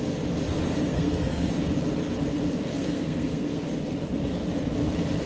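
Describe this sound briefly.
The Pilatus PC-12 NGX's single Pratt & Whitney PT6E-67XP turboprop is running steadily on the ground with its propeller turning. It makes an even, unchanging drone.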